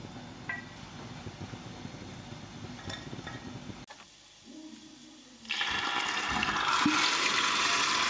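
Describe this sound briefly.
Food sizzling in a hot pan.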